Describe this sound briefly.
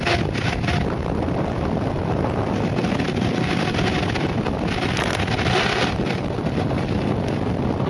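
Wind buffeting the microphone together with a mountainboard's pneumatic tyres rolling fast on asphalt: a steady rushing roar, with brief louder hissing surges now and then.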